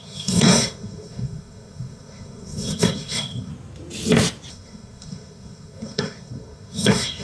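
Kitchen knife cutting tomatoes into wedges on a wooden cutting board: about six separate cuts at uneven intervals, the loudest about half a second in.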